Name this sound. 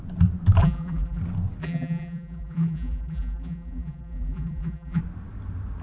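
computer keyboard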